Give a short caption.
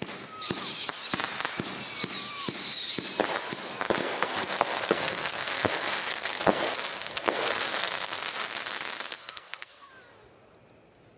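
Consumer fireworks going off: two loud whistling effects, each sliding slowly down in pitch.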